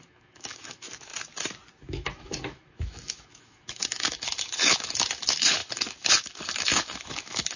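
Plastic cello wrapper of a basketball card pack being torn open and crinkled as the cards are worked out. It starts with scattered crackles, then turns into a dense run of crinkling from about three and a half seconds in that fades near the end.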